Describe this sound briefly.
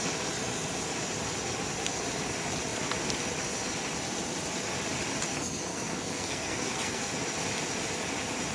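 MSR Whisperlite liquid-fuel stove burning with a steady roar like a little rocket, heating a pot of water.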